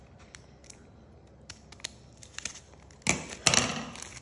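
Scissors snipping folded white paper in a few faint, short cuts, then a louder rustle of the folded paper being handled about three seconds in.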